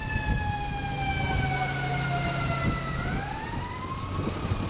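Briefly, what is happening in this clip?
A siren wailing.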